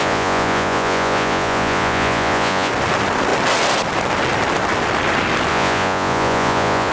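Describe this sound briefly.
Turbine engine of a large RC sport jet running, a steady loud rushing roar mixed with wind buffeting the microphone.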